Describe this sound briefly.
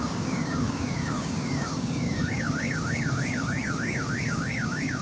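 Car alarm cycling through its tones.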